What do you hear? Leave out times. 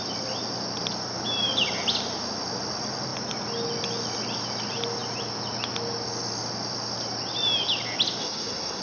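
A steady, high-pitched insect chorus trilling without a break.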